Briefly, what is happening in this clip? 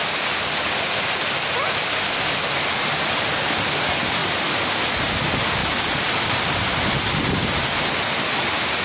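Steady hiss of heavy rain, unchanging throughout.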